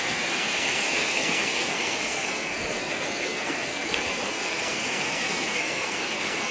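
River flowing fast over rocks: a steady rush of water.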